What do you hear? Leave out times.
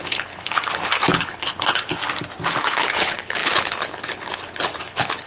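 Thin clear plastic bag crinkling and rustling as hands pack small diamond-painting tools back into it.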